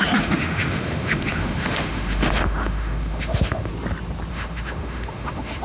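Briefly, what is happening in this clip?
A flock of domestic ducks and chickens feeding on scattered grain.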